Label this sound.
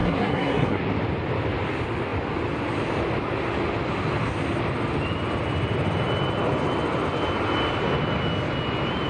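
jet engine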